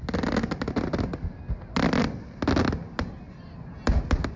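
Aerial firework shells bursting overhead, a run of sharp bangs coming in several quick clusters.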